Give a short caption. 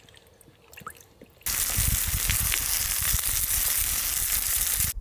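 Rain, in a series of abruptly changing stretches.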